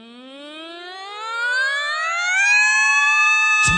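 Voices imitating a siren: a wail that slides steadily up in pitch and swells for nearly three seconds, then holds as a steady chord. A single thump near the end.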